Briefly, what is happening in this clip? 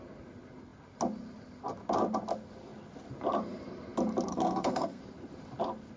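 Adjustable wrench clicking and clinking against a pair of locked nuts on a mini lathe's tool-post stud, in irregular bursts of short metal clicks with brief pauses, as the stud is worked loose.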